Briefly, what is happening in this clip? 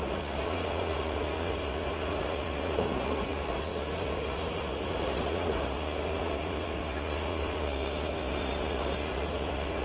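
Cabin sound of a 2021 Gillig Low Floor 40 ft transit bus under way: its Cummins L9 diesel runs steadily over road noise.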